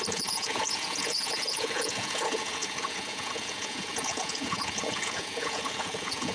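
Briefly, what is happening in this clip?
Plastic Thomas toy train running along plastic track, its small motor whirring steadily under a constant rattle of irregular clicks from the wheels and track.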